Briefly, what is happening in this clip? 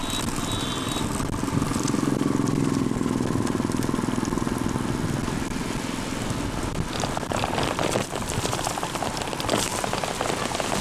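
Steady hiss of rain and of road bike tyres on wet asphalt, picked up by a rain-spattered camera on the riding cyclist. A few sharp taps sound now and then.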